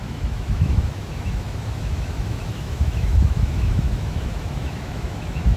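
Wind blowing through trees, leaves rustling steadily, with gusts buffeting the microphone in a low, uneven rumble. Faint, high bird chirps repeat through the middle.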